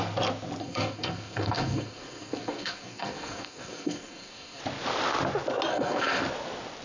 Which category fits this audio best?
Soundscapes > Indoors